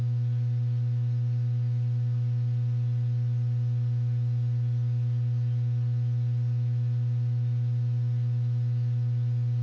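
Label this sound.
electrical hum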